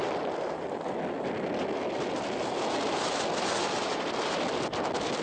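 Wind rumbling on the microphone over the steady running of idling car engines, with one brief sharp click about four and a half seconds in.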